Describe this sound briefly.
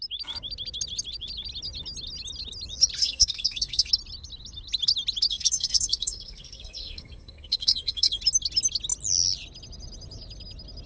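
European goldfinch singing: several loud bursts of rapid, liquid twittering, some ending in quick upward sweeps, with softer twittering and a thin held note between the bursts.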